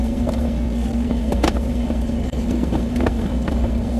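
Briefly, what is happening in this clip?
Bottles and jars being set into refrigerator door shelves: scattered light knocks and clinks at irregular moments, over a steady low hum.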